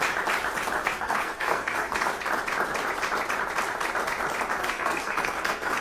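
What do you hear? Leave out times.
Audience applauding: many hands clapping, starting all at once and holding steady.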